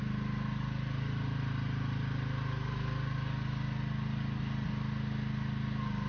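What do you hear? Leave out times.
AGT QH12R mini excavator's engine running steadily at a constant speed with a loud, even hum and a faint steady whine above it. A few brief knocks come from the machine as it works.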